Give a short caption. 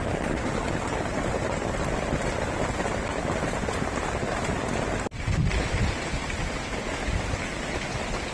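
Steady rain falling on a motorhome and its tarpaulin awning, with single drops ticking now and then.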